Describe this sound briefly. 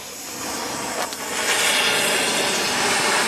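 Oxy-acetylene cutting torch cutting steel pipe.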